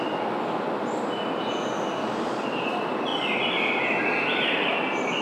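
Birds chirping and whistling in short, even-pitched notes over a steady rushing background noise, with a louder run of overlapping calls from about three and a half seconds in.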